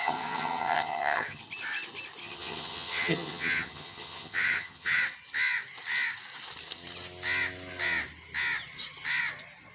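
A crow cawing in a series of short, repeated caws, about two a second, from about three seconds in. A goat bleats with a long call at the start and again around seven seconds in.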